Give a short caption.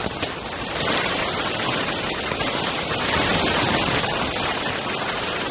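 Steady hiss of background noise with a few faint clicks, and no clear voice or animal call.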